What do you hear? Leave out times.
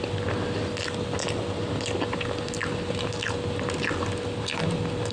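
Close-miked bites and chewing of soft red velvet cake, with many short wet mouth clicks.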